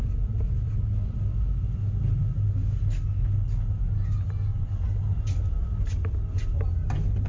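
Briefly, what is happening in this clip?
Running noise of a moving Chinese-built passenger train coach: a steady low rumble with scattered sharp clicks and knocks.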